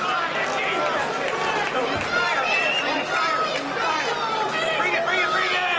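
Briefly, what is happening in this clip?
Crowd of spectators shouting and yelling over one another, many raised voices at once, at a steady level.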